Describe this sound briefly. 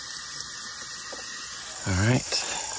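A steady, high-pitched chorus of insects chirring in the pasture.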